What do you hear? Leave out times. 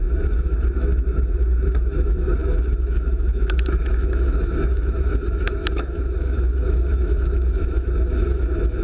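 Steady low rumble of wind and road vibration on a handlebar-mounted camera's microphone as a road bicycle rides fast in a pack on a wet road.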